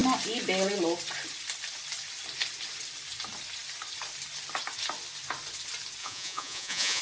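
Diced chicken sizzling in a frying pan, with scattered clicks and scrapes from a wooden spoon stirring it.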